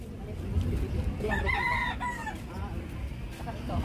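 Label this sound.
rooster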